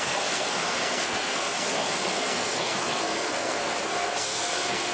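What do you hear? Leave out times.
Izuhakone Railway 7000-series electric train passing at close range, a steady loud rush of wheels on rail and running gear.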